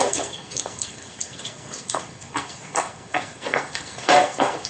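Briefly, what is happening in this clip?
Close-up eating sounds: fried chicken being bitten and chewed, with crunching and crackling and scattered clicks and clinks of cutlery on plates.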